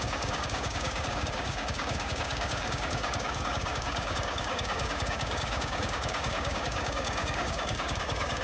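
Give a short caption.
Diesel engine of a công nông, a Vietnamese homemade farm truck, running steadily with a fast, even knocking beat while the loaded truck sits bogged in soft ground.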